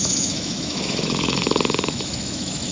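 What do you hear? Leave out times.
Old orange-and-white cat purring steadily as it is stroked under the chin.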